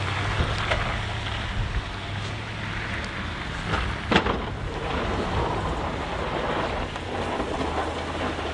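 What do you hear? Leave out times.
Pickup truck with a front snow plow running steadily as it pushes heavy, wet snow, with the engine's low hum under a constant rush of noise.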